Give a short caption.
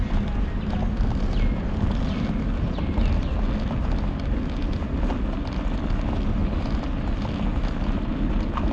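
Wind buffeting and rolling noise picked up by a handlebar-mounted GoPro Hero 9 on a moving bicycle, with a few sharp knocks as the bike jolts over bumps.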